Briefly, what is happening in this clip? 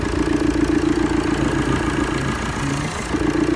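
Tata Vista Quadrajet's 1.3-litre four-cylinder common-rail diesel idling steadily, freshly filled with new engine oil.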